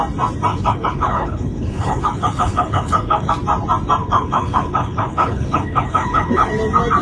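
A chicken clucking in quick, even pulses, about five a second, with a short break about one and a half seconds in, over a steady low rumble.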